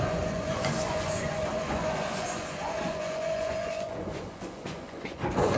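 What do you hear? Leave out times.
Tokyu 8500 series electric train braking to a stop, heard from the cab.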